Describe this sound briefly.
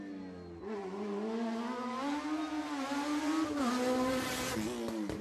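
Rally car engine revving hard.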